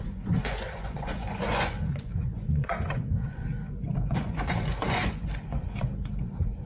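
Lasagna sheets being handled and laid in a metal baking tray: a series of rubbing and scraping swishes, with one sharp click a little past two and a half seconds in.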